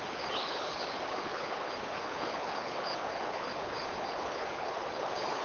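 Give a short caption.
Outdoor ambience of a steady breeze.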